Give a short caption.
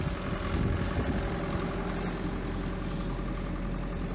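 Bobcat E55 mini excavator's diesel engine idling steadily.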